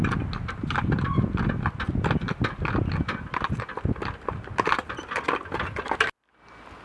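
Hooves of a pair of draught horses clip-clopping on a paved road as they pull a cart past at a walk, a quick irregular run of hard clacks. It stops abruptly about six seconds in, leaving a faint steady hiss.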